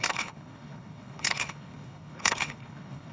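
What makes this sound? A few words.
camera shutter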